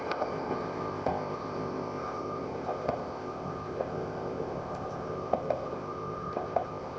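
Cable lift running: a steady mechanical hum with a constant thin whine, a quick run of about four clicks at the start and a few scattered clicks and rattles after that.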